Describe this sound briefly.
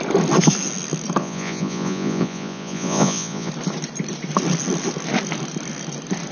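Spinning reel being cranked by hand, its handle and rotor whirring and clicking, with knocks from handling the rod and reel.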